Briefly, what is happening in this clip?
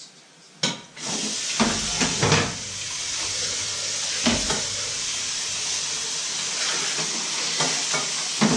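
Tap water running into a stainless steel sink while crockery and cutlery clatter and knock together as dishes are washed by hand.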